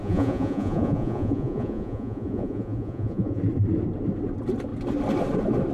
Fleury, France - recording in the rocks
recording the sea in the rocks
Captation ZoomH6
France métropolitaine, France, 26 December 2021, 16:20